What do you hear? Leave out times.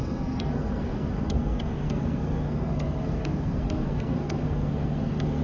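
Steady road and engine noise inside a moving car's cabin.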